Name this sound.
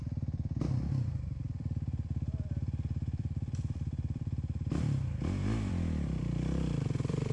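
dirt bike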